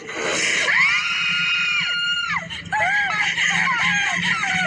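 A woman crying: a long, high wail rising and then dropping away about a second in, followed by a run of short, broken sobbing cries.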